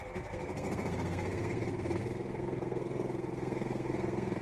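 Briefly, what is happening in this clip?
Predator 212 single-cylinder four-stroke engine of a homemade mini chopper running as the bike is ridden.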